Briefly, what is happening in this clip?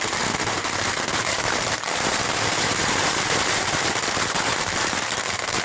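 Strings of firecrackers going off without a break in a dense, rapid crackle around the base of the royal boat as the pyre is lit.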